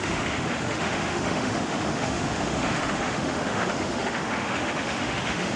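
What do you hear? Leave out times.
Storm wind blowing hard across the microphone over heavy surf, with big waves breaking and spraying over a harbour breakwater. The noise stays loud and steady, with no single crash standing out.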